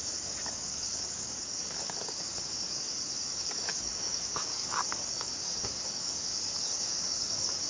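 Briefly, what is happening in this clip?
A steady, high-pitched chorus of insects shrilling without a break.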